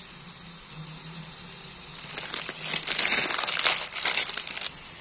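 Plastic wrapper of a Maggi instant noodle packet crinkling loudly as it is handled and opened, a dense crackly rustle lasting about two and a half seconds, starting a little after two seconds in.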